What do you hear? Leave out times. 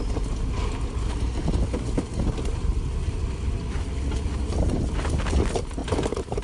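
Ride-along noise of an electric bike rolling over a rough, muddy, rubble-strewn road.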